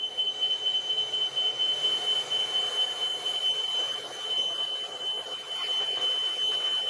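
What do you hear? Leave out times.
Smoke alarm sounding a loud, steady high-pitched tone, set off by smoke from oil and contaminants burning off scrap lead being melted.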